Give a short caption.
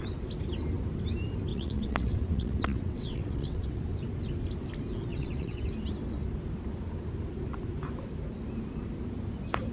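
Several songbirds chirping and trilling on and off, over a steady low rumble of wind on the microphone.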